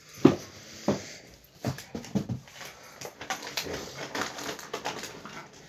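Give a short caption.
A small plastic toy seashell being handled and pried open: scattered clicks, scrapes and rustles.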